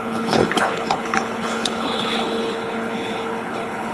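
Steady low hum from the powered-up HP 8510B network analyzer display unit, with a few light clicks in the first two seconds.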